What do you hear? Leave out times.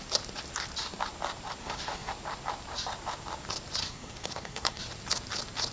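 Mini lop rabbit chewing a piece of raw carrot: a faint, quick, steady run of small crisp crunches.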